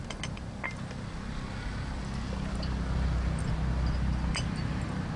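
A low, steady motor hum, like an engine running some way off, that grows louder toward the middle. A few light clicks sound over it, the sharpest about four and a half seconds in.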